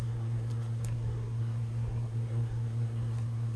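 A steady low hum with a few faint computer mouse clicks scattered through it as a point is dragged and released.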